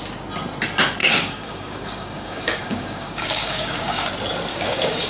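Two sharp snips about a second in as scissors cut open a plastic milk packet, then from about three and a half seconds in a steady stream of milk pouring from the packet into a steel pot.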